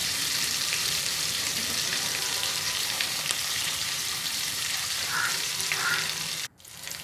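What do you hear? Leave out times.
Spice-coated chicken pieces frying in hot oil in a pan.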